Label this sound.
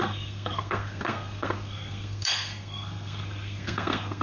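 hand mixer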